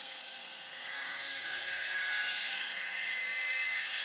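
Saw disc of a homemade copying machine, driven by a 380 V electric motor, cutting along a wooden propeller-blade blank: a steady sawing noise that gets louder about a second in.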